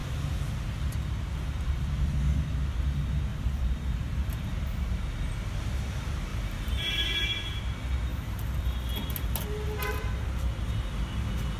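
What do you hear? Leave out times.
Steady rumble of road traffic going by, with a few short vehicle horn toots.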